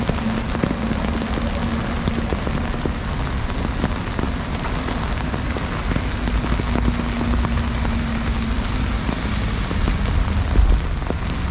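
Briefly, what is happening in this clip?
Heavy freezing rain falling, a dense steady wash of drops striking surfaces.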